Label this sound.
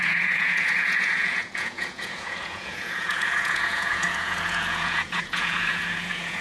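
model locomotive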